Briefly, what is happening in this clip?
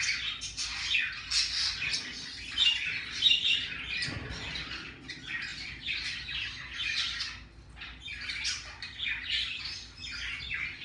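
Pacific parrotlets chirping and chattering: a steady stream of short, high calls with brief pauses.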